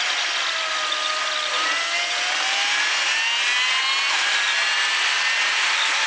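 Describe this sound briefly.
The engine and road noise of a moving car, played back many times faster than real time, so the engine comes out as a high whine over a steady hiss. The whine glides up and down several times as the car accelerates and changes gear.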